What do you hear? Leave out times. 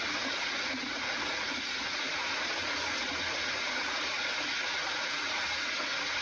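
Heavy rain hitting a moving vehicle's windshield and body, a steady hiss mixed with the vehicle's running and wet-road noise.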